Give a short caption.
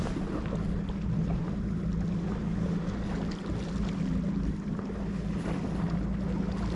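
Outdoor sea-shore noise: wind on the microphone over an even hiss, with a steady low hum running underneath.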